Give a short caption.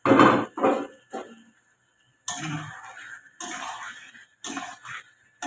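Metal spatula scraping and stirring in a metal kadai, turning fried potatoes through thick chicken kosha masala, in about eight separate strokes.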